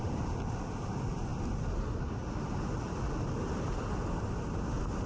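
Steady, loud rush of whitewater rapids churning all around a kayak in the middle of the rapid, with spray splashing onto the camera.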